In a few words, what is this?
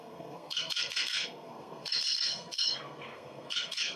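wood paring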